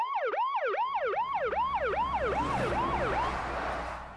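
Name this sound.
siren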